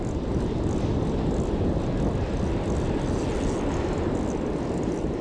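Steady wind rumble on the microphone mixed with breaking surf, a dense, unbroken roar with no distinct events.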